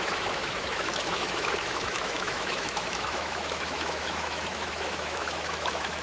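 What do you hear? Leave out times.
Rushing water, like a stream or small waterfall.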